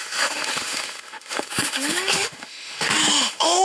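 Cardboard box being handled and opened: a click, then rustling and scraping of cardboard. There are a few short vocal sounds, and near the end a rising exclamation.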